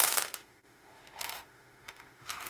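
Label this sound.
lego pieces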